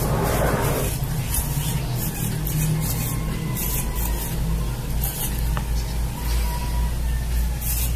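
Soldering iron tip scraped and jabbed in a mug of metal wool to clean it: a scratchy rustle, loudest in the first second, then repeated faint scratches, over a steady low hum.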